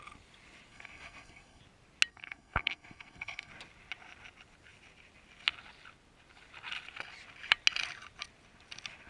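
Handling noise of fishing tackle on a skiff: irregular scraping and rustling with several sharp clicks and knocks as a rod and line are worked by hand.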